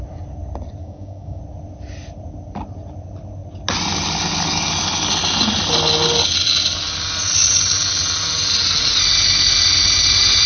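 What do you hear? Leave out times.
Scattered clicks and snaps of LEGO Technic parts being handled and pushed together.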